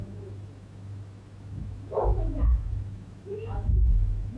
Soundscapes > Indoors
AMBHome Muffled Murmurs Through The Wall With Footsteps In an Apartment DASL SHORT
Next-door neighbors through the wall have a celebration with conversation and kids running around. Short Version. Recorded on Zoom M4 internal XY and was processed in iZotope RX.
Apartment, Murmurs, RoomTone, Ambiance, Muffled, Footsteps